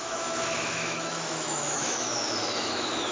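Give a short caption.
CNC milling machine spindle running at high speed while a small end mill cuts a steel part.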